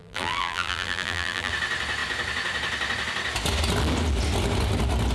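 A first-generation Chevrolet Camaro with open headers being started. After a faint hum from the fuel pump priming, the starter cranks with a whine for about three seconds. The engine then fires just before three and a half seconds in and runs louder, unmuffled through the open headers.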